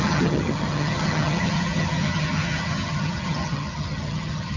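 Boeing 767's twin Pratt & Whitney PW4060 turbofans at takeoff thrust on the takeoff roll: a steady deep rumble under broad jet noise, easing slightly in the second half as the aircraft moves away.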